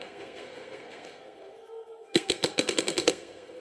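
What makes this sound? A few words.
paintball marker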